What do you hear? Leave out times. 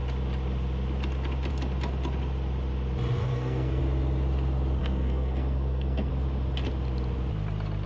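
Mini excavator's diesel engine running steadily under the work of digging, its note stepping to a different pitch a few times.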